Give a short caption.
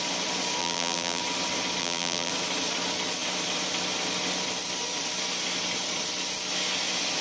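Band sawmill running steadily, its blade cutting through a teak log.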